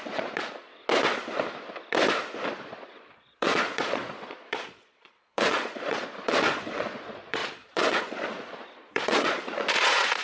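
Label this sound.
fireworks battery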